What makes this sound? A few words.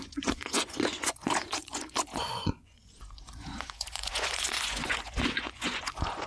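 chewing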